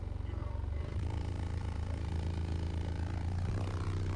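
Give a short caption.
A wall of Sundown Audio 15-inch subwoofers in a semi truck's custom car-audio system playing a bass-heavy track very loud, a deep, sustained droning low end heard close to the drivers.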